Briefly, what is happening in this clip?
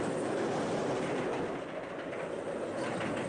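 Rocky Mountain Construction hybrid roller coaster train running along its steel I-box track over a wooden structure.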